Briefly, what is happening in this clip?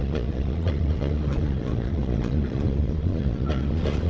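Freight train of empty log flatcars and covered hoppers rolling past at a grade crossing: a steady rumble with repeated clicks of wheels over the rail joints.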